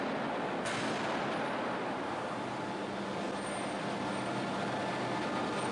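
Steady, loud machinery noise from a hydraulic open-die forging hammer standing between blows, with a brief hiss about half a second in. No hammer blows are heard. The sound cuts off suddenly near the end.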